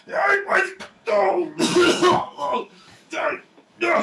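A man's voice in a string of short wordless grunts and cries, as in a scuffle.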